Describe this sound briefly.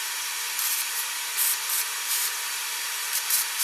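MIG welding on a steel frame.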